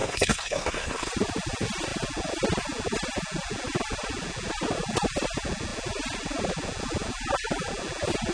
Kolhapur, Motibag Thalim, Kushti
India, Maharashtra, Kolhapur, Kushti, traditional Indian wrestling, In India, wrestling takes place in a clay or dirt pit. The soil is mixed with ghee and other things and is tended to before each practice.
Traditional Indian wrestling isn just a sport - its an ancient subculture where wrestlers live and train together and follow strict rules on everything from what they can eat to what they can do in their spare time. Drinking, smoking and even sex are off limits. The focus is on living a pure life, building strength and honing their wrestling skills.
Wrestlers belong to gyms called akharas, where wrestlers live under strict rules. Wrestlers diets consist of milk, almonds, ghee, eggs and chapattis and each wrestler has a job to do in preparing meals. The sport is on the decline, but there are still many akharas left and some dedicated people who are working to keep this ancient part of Indian culture alive.